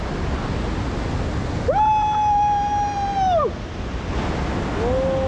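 Steady rush of churning river water below a waterfall, heard from a bamboo coracle. Over it, a person gives one long, held shout about one and a half seconds in that drops away at the end, and a shorter, lower one near the end.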